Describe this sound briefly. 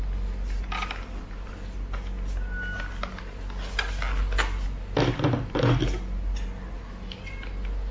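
Scissors cutting open a cardboard product box, with handling noise from the box: scattered clicks and snips, and two louder knocks.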